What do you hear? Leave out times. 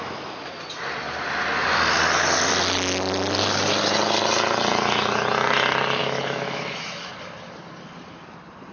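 Heavy trucks, among them a classic Scania 141 with its V8, pulling away past one after another in three loud passes, engines rising in pitch as they accelerate.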